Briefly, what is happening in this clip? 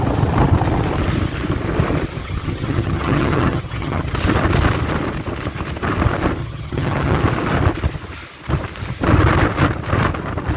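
Typhoon wind and rain.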